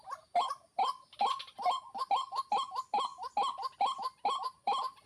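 White-breasted waterhen calling: a fast, unbroken series of short harsh notes, about three a second, each dropping in pitch.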